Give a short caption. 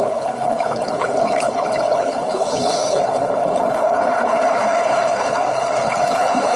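Scuba breathing heard underwater: a steady muffled regulator and water noise.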